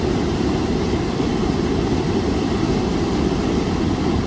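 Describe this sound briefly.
Steady low rumbling noise with no distinct events, unchanging throughout.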